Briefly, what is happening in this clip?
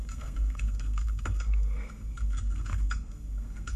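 Computer keyboard typing: a run of irregular key clicks, over a low steady hum.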